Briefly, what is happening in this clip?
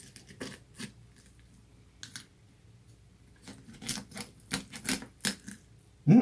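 Kitchen knife filleting a red sea bream on a plastic cutting board.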